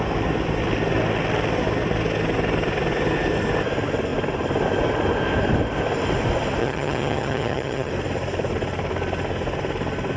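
Bell 412 twin-turbine helicopter running on the ground with its main rotor turning: a steady engine and rotor noise with a faint high turbine whine.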